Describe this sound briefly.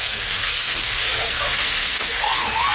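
Jackfruit pieces and onion frying in oil in a steel kadhai, sizzling steadily while a spatula stirs and scrapes them around the pan.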